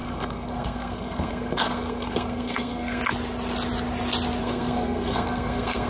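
Tyres of a Mahindra Scorpio N crunching and snapping over dirt, stones and twigs as the SUV crawls slowly, in irregular sharp clicks, the loudest a little over two and a half seconds in. Under them runs the steady low hum of its 2.2-litre diesel engine at low revs.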